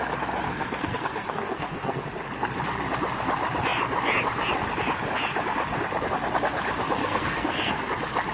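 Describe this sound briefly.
Water splashing and churning around the wheels of a Land Rover Freelander 2 wading through a shallow lake, with its engine running low underneath.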